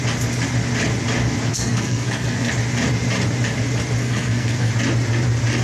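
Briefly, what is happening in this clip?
A laundry machine running with a steady low hum, with irregular light clicks and knocks over it.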